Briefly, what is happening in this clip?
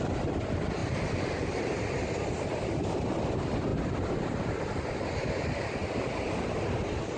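Gentle surf on a sandy beach: small waves breaking and washing up the shore.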